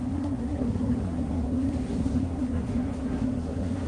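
Steady low electrical hum of workshop background, with a couple of faint light metal clicks from a screwdriver worked in a screw hole of an aluminium heatsink.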